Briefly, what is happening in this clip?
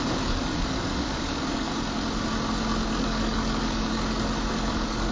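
A car driving along a road, heard from inside the cabin: steady engine and tyre noise.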